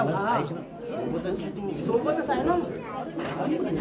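Several people talking at once in a room: overlapping chatter with no single clear voice.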